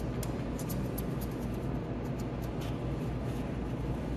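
Steady low hum of room noise, with faint scattered clicks and rubbing as fingers press and smooth epoxy putty onto a vinyl window frame.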